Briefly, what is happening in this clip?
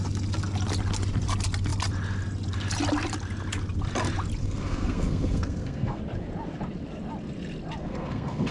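A boat's motor hums steadily under the wash of open water, mixed with scattered knocks and clicks of gear being handled on deck.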